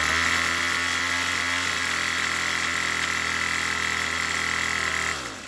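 Troy-Bilt two-stroke string trimmer engine running steadily, now starting right up after its carburetor was cleaned. Near the end it stops, its pitch dropping as it runs down.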